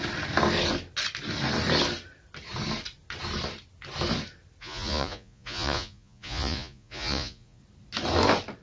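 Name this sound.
charcoal drawing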